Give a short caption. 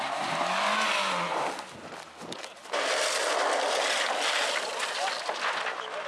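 Rally car engines at high revs on gravel stages, pitch rising and falling with gear changes as cars approach and pass.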